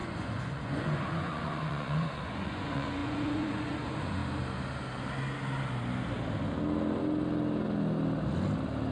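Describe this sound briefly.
Classic sports cars driving slowly past one after another, their engines running with short revs that rise and fall.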